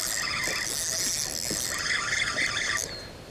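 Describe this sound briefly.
Mayhem MY20 spinning reel being cranked in four or five short spells with brief pauses, its gears whirring as a hooked bass is reeled in.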